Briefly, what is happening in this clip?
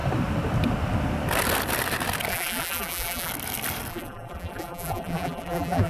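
Wind rumbling on the microphone while small waves lap and tick against a kayak hull.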